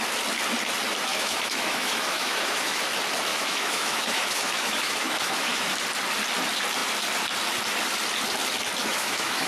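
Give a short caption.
Steady rain falling onto puddles and a flooded concrete path, a continuous hiss of drops splashing into standing water.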